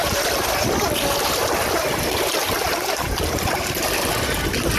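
Feilun FT012 brushless RC speedboat running at speed across choppy water, its motor whine faint beneath a steady wash of wind and lapping water.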